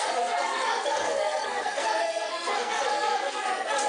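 Many children's voices chanting together at once, overlapping, the group vocal of a Balinese kecak dance.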